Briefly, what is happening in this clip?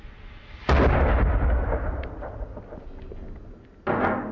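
A big firecracker going off under a metal bucket.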